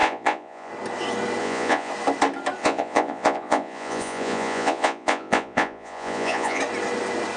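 Rapid hammering knocks from a long steel bar driven against a wooden block on the car's trunk-opening sheet metal, about five blows half a second in three short bursts. A steady noise takes over for the last couple of seconds.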